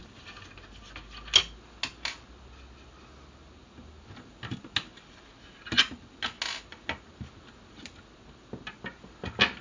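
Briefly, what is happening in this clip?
Flathead screwdriver undoing the screws of a plastic sewing-machine foot controller's cover plate: scattered sharp metal-and-plastic clicks and taps as the blade seats, turns and the screws come free.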